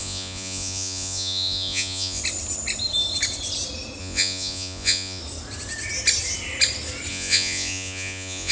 Thuin, Belgique - Birds in the forest
Anxious Great Spotted Woodpecker, lot of juvenile Great Tit, juvenile Eurasian Blue Tit, Robin, blackbird. 10:50 mn, it's a small fight.
Thuin, Belgium, 3 June 2018, ~10:00